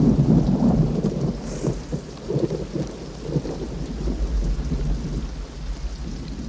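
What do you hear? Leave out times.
Heavy rain with rumbling thunder.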